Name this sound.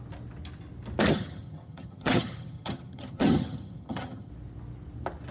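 nail gun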